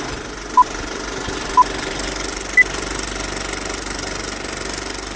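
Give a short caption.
Old film projector rattle running steadily under a countdown leader.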